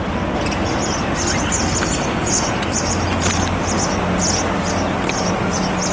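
Repeated high chirping from a small animal, about two chirps a second, over a low steady hum.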